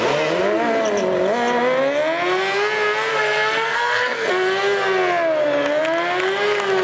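Stunt motorcycle engines revving hard, their pitch swinging up and down over and over as a rear tyre is spun in a smoking burnout.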